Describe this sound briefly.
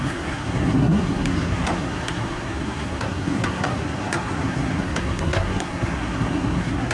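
Steady rain during a thunderstorm.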